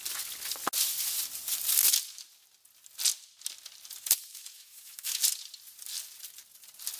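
A bundle of thin dry sticks being carried and handled as fuel for the fire, rustling and crackling in a run of sharp noisy bursts that stop about six and a half seconds in.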